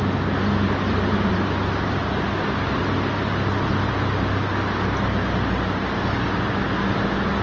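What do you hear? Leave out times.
Steady rushing of a fast-flowing river, even and unbroken, with a low steady hum beneath it.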